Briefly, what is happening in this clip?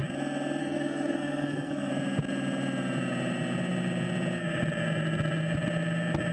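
RC excavator's electric hydraulic pump running with a steady whine.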